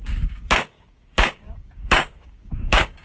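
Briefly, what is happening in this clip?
Glock 19X 9mm pistol being fired: eight shots.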